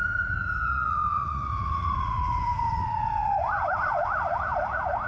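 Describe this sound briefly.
Emergency vehicle sirens, fire engines among them, sounding on an emergency run. Several sirens take turns, switching between a fast warbling yelp and a slow rising-and-falling wail.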